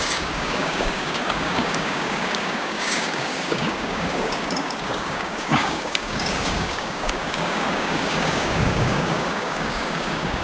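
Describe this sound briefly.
Wind buffeting the microphone over shallow sea water lapping around a wading angler.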